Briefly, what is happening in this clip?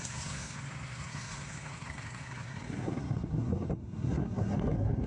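A vehicle engine running with a steady low hum.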